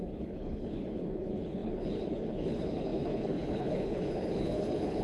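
Metro train at a station platform: a steady low rumble that slowly grows louder, with a faint high whine coming in about two seconds in.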